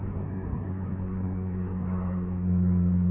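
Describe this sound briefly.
Honda Civic Si's K20Z3 2.0-litre four-cylinder engine droning steadily at cruising speed, with tyre and road noise, heard from inside the cabin.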